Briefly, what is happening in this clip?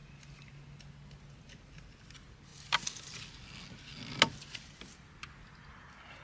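Clicks and knocks of PVC pipe and a rubber pipe coupling being worked loose by hand with a screwdriver.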